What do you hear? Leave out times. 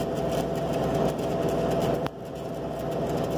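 Stick (shielded metal arc) welding with an E6013 electrode on a horizontal joint in steel plate.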